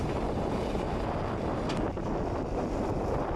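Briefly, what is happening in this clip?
JCB 3DX backhoe loader's four-cylinder diesel engine running steadily under hydraulic load as the backhoe arm digs and swings, with wind buffeting the microphone.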